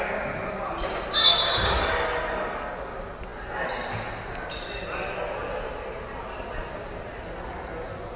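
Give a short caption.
A basketball bouncing on a hardwood gym floor, a dozen or so single thuds at uneven intervals, under indistinct voices echoing in a large sports hall.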